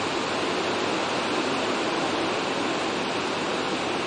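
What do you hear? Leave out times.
Rain falling steadily on a roof, heard from inside the building: an even, unbroken hiss with no single drops or gusts standing out.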